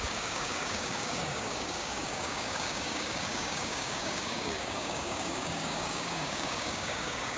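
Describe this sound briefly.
Stream water rushing and splashing over rocks in a small cascade.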